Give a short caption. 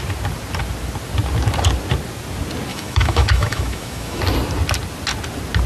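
Handling noise from a mirrorless camera and a holster cleat plate on a cork surface.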